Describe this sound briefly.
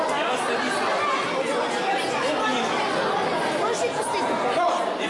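Many people talking at once in a large hall: a steady wash of overlapping chatter with no single voice standing out.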